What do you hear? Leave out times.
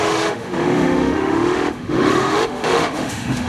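Formula offroad buggy's engine revving at full load as it claws up a steep sand hill.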